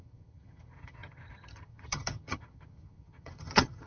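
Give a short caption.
Plastic dome light lens covers being pressed back into the overhead console of a 2015 Audi Q7: a scatter of short clicks and snaps as the trim seats.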